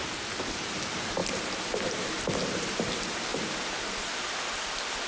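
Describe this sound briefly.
Steady rain falling, an even hiss.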